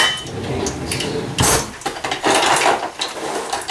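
Metal kitchen utensils clanking against a pot and rattling in an open utensil drawer while someone looks for tongs: several sharp knocks, the loudest about one and a half seconds in.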